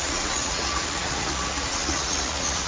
Sirens in the background.
SD-702, Me-64, NOS
Uccle, Belgium, 10 January 2012